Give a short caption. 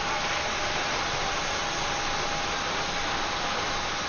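Jet airliner's turbofan engines running.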